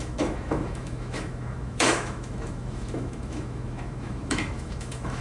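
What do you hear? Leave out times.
Scattered sharp clicks and snaps from the clips along the frame edge of an LED TV panel as they are worked loose by hand.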